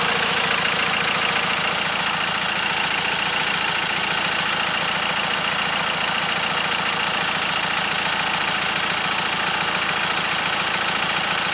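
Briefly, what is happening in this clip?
A 2008 Nissan D40 Navara's 2.5-litre four-cylinder turbo-diesel engine idling steadily.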